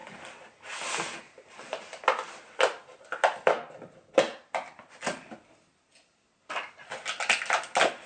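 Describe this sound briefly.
Toy packaging being handled and opened: a cardboard blind box and a foil wrapper crinkling and rustling in irregular crackles.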